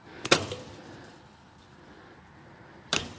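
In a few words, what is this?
digging tool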